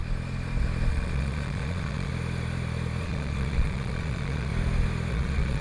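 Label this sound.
dog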